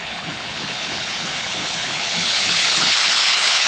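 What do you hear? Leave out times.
A standing steam locomotive venting steam.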